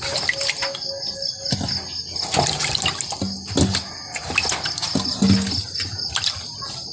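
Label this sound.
washing water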